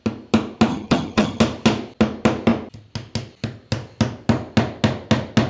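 Small hammer driving nails through a thin wooden lath into a workbench, a steady run of quick, light blows, about four a second.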